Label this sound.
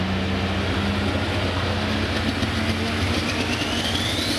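tractor engine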